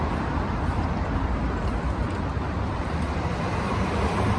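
City street traffic noise: a steady rumble and hiss of cars driving past.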